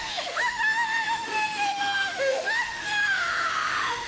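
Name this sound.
human voice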